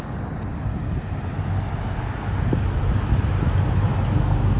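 Street traffic: a motor vehicle's engine rumble growing gradually louder as it approaches.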